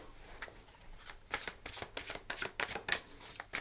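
A deck of tarot cards being shuffled by hand: a rapid, irregular run of soft card-on-card clicks that grows denser after about a second.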